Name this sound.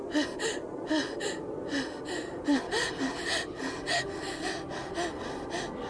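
breathing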